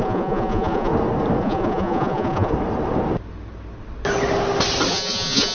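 Gear-cutting machine running steadily, a low mechanical noise with two steady tones over it, while cutting oil is fed to the cut. The sound drops away about three seconds in, and about a second later a loud steady hiss begins.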